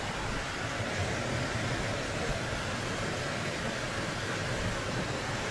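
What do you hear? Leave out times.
Fast-flowing river rushing through a rocky gorge, a steady, even roar of water.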